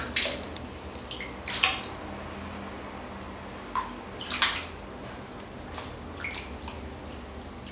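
Water splashing and sloshing in a plastic basin as a Sphynx cat wades and paws at it, with a few short, louder splashes about a half, one and a half and four and a half seconds in.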